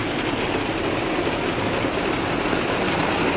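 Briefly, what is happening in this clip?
Heavy rain falling on a car's roof and windshield, heard from inside the car as a steady, dense hiss and rumble.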